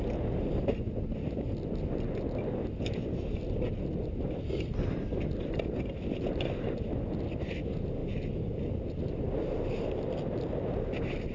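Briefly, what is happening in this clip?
Wind buffeting the microphone of a helmet-mounted GoPro in a steady low rumble, with scattered scrapes and knocks as the climber brushes against snow-covered rock.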